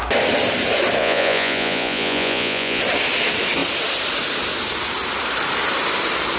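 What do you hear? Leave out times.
High-pressure water jet from the spray gun of a Palada 20M36-7.5T4 pressure washer (7.5 kW, 230 bar) blasting onto the ground.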